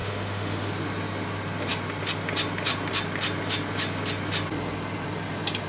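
Pump-action cooking-oil spray squirted onto a frying pan about ten times in quick succession, about four sprays a second, over a steady low hum.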